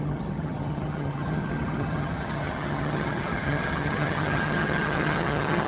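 Airbus A380's four jet engines at takeoff power during the climb-out: a broad, deep rumble growing steadily louder, with a faint high whine in the middle.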